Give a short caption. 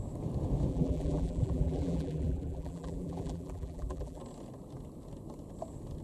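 Thunder rumbling.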